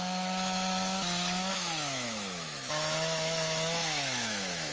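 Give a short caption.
Two-stroke chainsaw running at high revs and cutting through a wooden board.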